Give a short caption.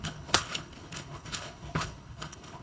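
Screwdriver driving screws back into the base of a toaster: a long string of irregular small clicks and taps from the screwdriver tip and the handled toaster, with a few louder knocks.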